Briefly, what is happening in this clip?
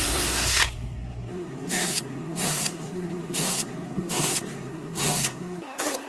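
Cordless drill driving screws through nylon rail brackets into a 2x4 rail.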